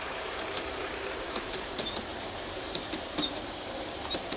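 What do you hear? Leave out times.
G-scale model freight train, pulled by two USA Trains NW2 locomotives, rolling past close by: a steady running rumble with many sharp, irregular clicks as the wheels cross the rail joints.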